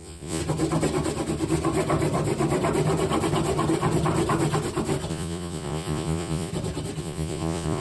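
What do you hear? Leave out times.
Crayon colouring on paper.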